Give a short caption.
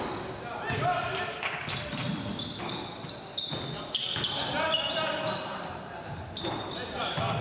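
A basketball game in a gym: a ball bouncing on the hardwood floor amid players' indistinct shouts and calls, all echoing in a large hall.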